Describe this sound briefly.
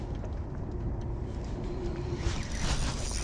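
Steady low wind rumble on the microphone, with a faint hum from the boat's bow-mounted electric trolling motor.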